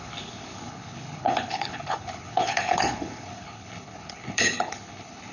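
A steel spoon clinking and scraping against a stainless-steel mixer-grinder jar while scooping out ground mint paste. The sharp metallic clinks with a short ring come in three clusters, about one and a half, two and a half and four and a half seconds in.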